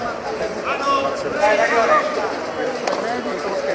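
Voices of people talking, not close to the microphone, over a steady background murmur of a crowd.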